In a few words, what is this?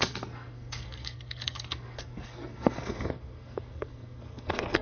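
clicking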